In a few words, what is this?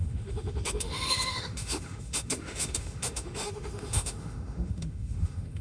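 goat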